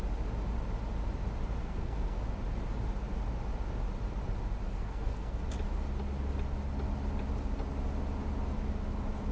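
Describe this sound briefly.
Car engine and road noise heard from inside the cabin while cruising at motorway speed: a steady low drone whose engine hum shifts a couple of times.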